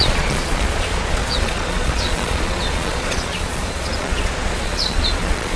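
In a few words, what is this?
bird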